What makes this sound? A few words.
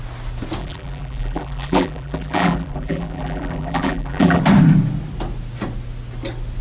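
hand tools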